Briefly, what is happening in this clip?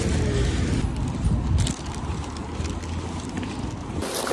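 Plastic takeout bag crinkling and rustling as food is unpacked, with sharp knocks as cardboard boxes and a paper bowl are set down on a hard tabletop.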